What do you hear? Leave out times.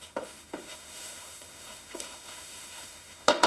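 A wooden spoon stirring and scraping a thick roux of flour toasted in butter in a stainless steel pot, with a few single knocks.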